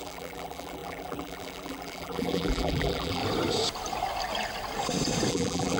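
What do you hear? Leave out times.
Scuba regulator breathing underwater.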